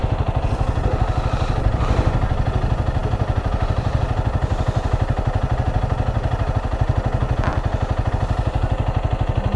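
Honda CRF300's single-cylinder four-stroke engine idling steadily with the motorcycle at a standstill. A brief, steady low tone sounds near the end.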